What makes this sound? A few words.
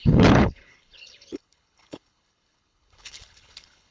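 animal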